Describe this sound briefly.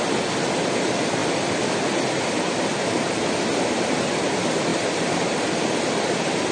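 Shallow mountain river rushing over rocks: a steady, unbroken rush of water.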